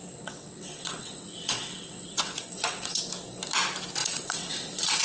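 Irregular light plastic clicks and taps from fitting the flat ribbon cable of a microwave's membrane keypad into its connector on the control board, about a dozen spread unevenly, with a quick cluster near the end.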